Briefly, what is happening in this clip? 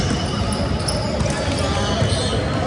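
A basketball being dribbled on a hardwood gym court, with voices of players and spectators echoing in the large hall.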